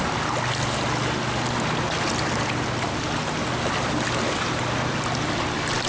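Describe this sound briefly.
Sea kayak being paddled on calm seawater: gentle lapping and splashing of water against the hull and paddle.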